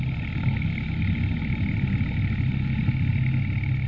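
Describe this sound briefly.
Underwater scooter's motor and propeller running steadily underwater: a constant low drone with a faint higher whine above it.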